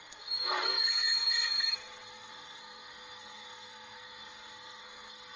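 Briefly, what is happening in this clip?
Steam-locomotive sound from the LokSound 5 decoder of a Gauge 1 Prussian T3 (class 89) tank engine model.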